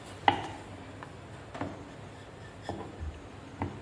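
Wooden rolling pin rolling chapati dough on a round wooden board, with sharp wooden knocks every second or so, the loudest about half a second in.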